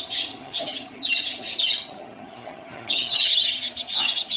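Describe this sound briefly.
A group of budgerigars chirping and chattering in short, busy calls, with stretches of fast rattling trills. A steady low hum runs underneath.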